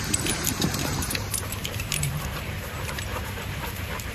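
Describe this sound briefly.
A dog panting faintly close by, with a few soft ticks and rustles of dogs moving on grass.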